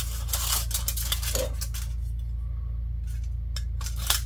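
Aluminium foil crinkling and scraping as it is handled and pressed against a plastic model part, busiest in the first two seconds, then a few faint clicks.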